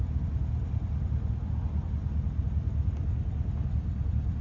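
Power-folding side mirror of a 2015 Porsche Panamera Turbo folding in, a faint motor whir ending in a short click about three seconds in, over a steady low rumble.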